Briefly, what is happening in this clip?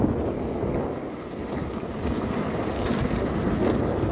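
Wind buffeting the camera's microphone.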